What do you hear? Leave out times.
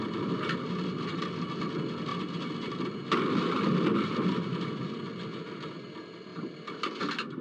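Tram running on its rails and slowing, heard from inside the driver's cab. The cab rumbles and rattles steadily.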